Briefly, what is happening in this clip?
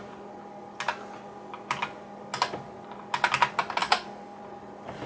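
Computer keyboard keys being typed in short runs, entering commands at a DOS prompt, over a faint steady hum.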